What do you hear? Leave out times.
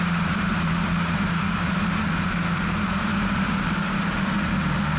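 Piper PA-18-150 floatplane's 150 hp Lycoming four-cylinder engine and propeller running steadily at takeoff power as the floats leave the water and the plane climbs away.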